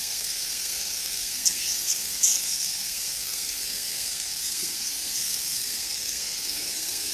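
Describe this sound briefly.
Tropical forest ambience: a steady high-pitched hiss.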